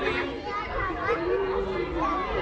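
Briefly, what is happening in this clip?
Crowd chatter: many voices talking at once and overlapping, with no single clear speaker, over a steady low hum.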